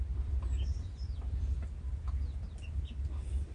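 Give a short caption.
Young hens vocalizing.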